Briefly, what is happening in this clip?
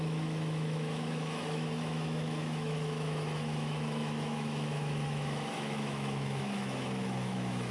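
Oliver 1720 tractor's engine running hard under load as it drags a weight sled down the pulling track. The note is loud and steady, with only small shifts in pitch.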